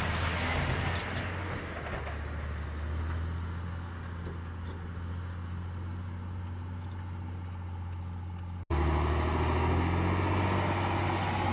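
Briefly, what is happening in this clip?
Motor grader's diesel engine running as the machine works loose soil, its note shifting up and down with the load.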